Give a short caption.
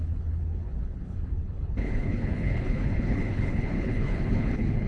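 Steady low rumble of a Shinkansen bullet train running at speed, heard from inside the train. The noise changes abruptly a few times.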